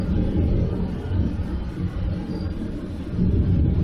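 A low rumble that comes in suddenly at the start and swells near the end.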